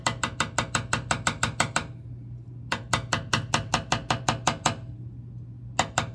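Glass test tube rapped mouth-down on filter paper on a bench, about eight quick, ringing knocks a second in three runs, to shake out the last of the wet nitrogen triiodide slurry.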